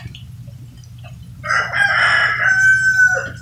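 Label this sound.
rooster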